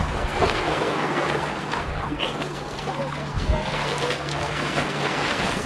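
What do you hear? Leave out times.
Shallow surf sloshing and lapping around people wading.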